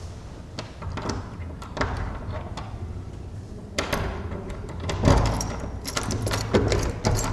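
Metal lever handle and lock of a wooden door rattled and clicked as it is worked by hand, in scattered clicks that become a busier, louder run about three and a half seconds in.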